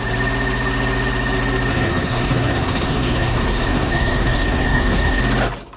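Electric sewing machine stitching: the motor speeds up to a steady run with a fast, even needle rhythm and a held whine, then stops abruptly about five and a half seconds in. A few small clicks follow, with one sharp click near the end.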